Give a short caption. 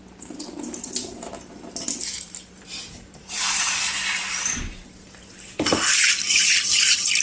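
Kitchen tap running in several bursts into a stainless steel sink as a bowl of dried soybeans is rinsed, with a few knocks of the bowl in between.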